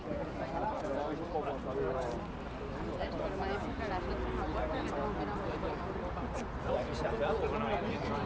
Pacífico, Madrid, Madrid, Spain - Pacífico Puente Abierto - Transecto - 10 - Calle Cocheras. Hablando con Alejandro de radios y de fútbol
Pacífico Puente Abierto - Calle Cocheras. Hablando con Alejandro de radios y de fútbol